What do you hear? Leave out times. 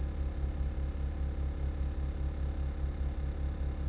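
Optare Solo SR single-deck bus's diesel engine running steadily, heard from inside the passenger cabin: a low drone with an even throb, with no revving or change in pitch.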